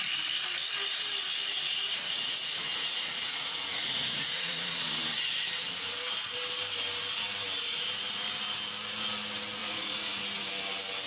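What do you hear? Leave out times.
Handheld electric circular saw cutting through the wooden panel of a speaker box.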